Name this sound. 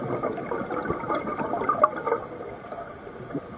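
scuba bubbles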